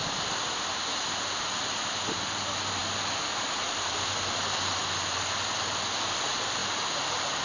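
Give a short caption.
A tall waterfall, about 55 m high, roaring steadily: a constant, even rush of water falling onto rock.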